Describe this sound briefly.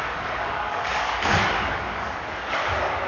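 Ice hockey game in an arena: steady rink noise of skates and sticks from play at the far end.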